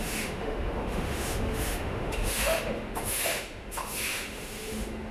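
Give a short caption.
Footsteps.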